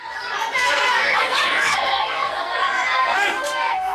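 Many children chattering and talking over one another at once, a continuous babble of young voices.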